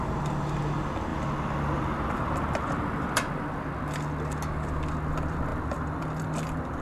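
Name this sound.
road traffic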